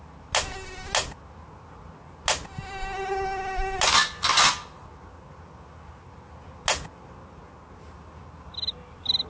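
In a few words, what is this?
mosquito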